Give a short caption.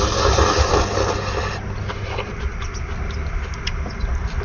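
A person eating ramyeon noodles: slurping and chewing.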